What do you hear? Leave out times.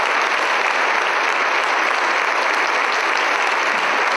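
Large audience applauding steadily, a long sustained round of clapping.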